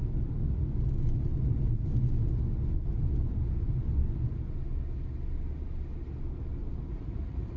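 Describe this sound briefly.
Car driving at highway speed, its engine and tyre road noise making a steady low rumble inside the cabin.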